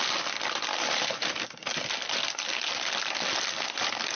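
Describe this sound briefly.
Thin clear plastic bag crinkling and crackling as a plastic model kit sprue sealed inside it is handled and turned over.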